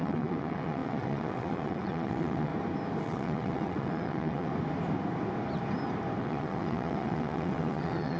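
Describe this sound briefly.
Harbour tugs' diesel engines running steadily: a low rumble with a steady hum. Gulls give short falling calls now and then above it.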